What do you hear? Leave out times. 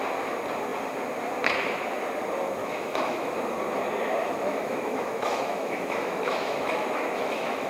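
Steady murmur of a sports-hall crowd with scattered sharp slaps and thuds of bare-knuckle punches and kicks landing in a full-contact Kyokushin karate bout.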